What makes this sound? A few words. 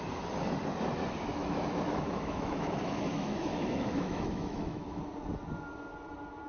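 train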